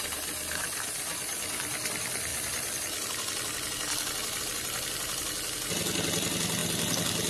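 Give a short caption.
Small Wilesco 'bitsa' compound model steam engine, two cylinders, running on steam from its boiler: a fast mechanical rattle of pistons and crank with a steam hiss. It gets markedly louder.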